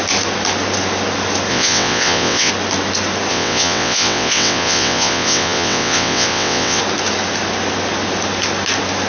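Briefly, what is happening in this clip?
Tarot deck being shuffled by hand: irregular sharp card taps and snaps over a steady low hum.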